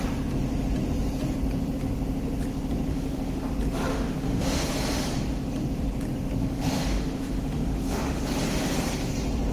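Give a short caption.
Workshop machine noise: a steady mechanical hum.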